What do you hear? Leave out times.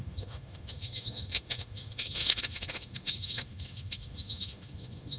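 Loose molding sand crunching and scraping as a fresh metal casting is dug out of its sand mold, with small birds chirping in short bursts several times.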